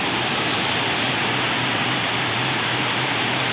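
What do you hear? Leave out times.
Low sea waves breaking and washing up the shore, a steady rush of surf.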